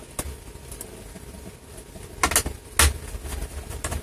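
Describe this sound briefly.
Small screws being undone with a screwdriver from a laptop's plastic bottom case and set down on a desk: an irregular scatter of sharp clicks and taps.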